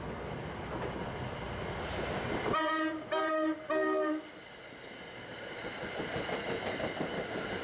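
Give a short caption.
Commuter trains running past a station platform: a steady rumble of wheels on rail.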